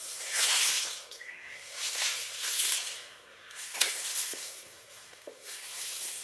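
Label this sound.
rustling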